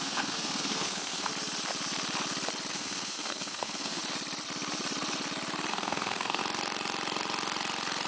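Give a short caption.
Straight-piped 6.5 hp Tecumseh OHV single-cylinder four-stroke engine on a mini bike, running under load while riding.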